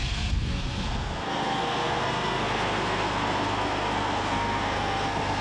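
Heavy multi-axle tanker truck's diesel engine running steadily with a deep, even drone. It follows about a second and a half of rushing noise at the start.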